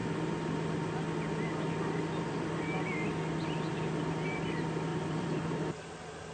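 A steady, even engine hum with a constant low tone, which stops suddenly near the end. Birds chirp briefly over it in the middle.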